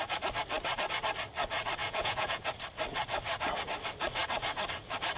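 Small folding saw cutting through a thick green sapling pole, in quick, even back-and-forth strokes.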